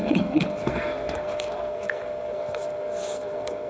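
A few light clicks and taps in the first second as a fountain pen is handled, then only a faint steady hum.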